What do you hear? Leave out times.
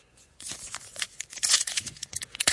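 A few faint clicks and taps of cards and boxes being handled.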